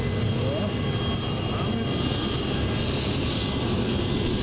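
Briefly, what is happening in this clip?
Aircraft engine running steadily: a constant drone with a high, unchanging whine.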